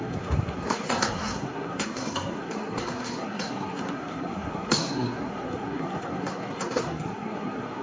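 Fingers mixing rice on a metal plate, with scattered light clinks and scrapes against the metal; the sharpest clink comes about five seconds in.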